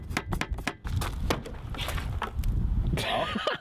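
Quick sharp clicks and knocks from a Vauxhall Astra's snapped plastic fuel-filler flap being worked by hand, over a low wind rumble on the microphone. A loud thump comes right at the end.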